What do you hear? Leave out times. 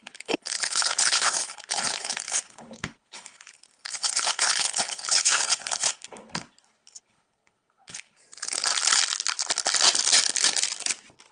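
Foil wrappers of football trading-card packs being torn open and crinkled, one pack after another.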